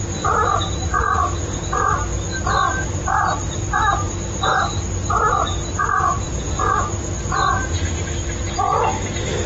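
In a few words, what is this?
bird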